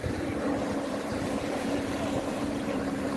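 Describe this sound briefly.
Small waves of the Gulf of Finland lapping and breaking on a sandy, stony shore, with wind buffeting the microphone. A steady low hum comes and goes over the wash.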